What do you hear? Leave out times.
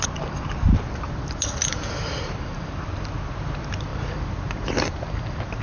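A person eating close to the microphone: chewing and biting food.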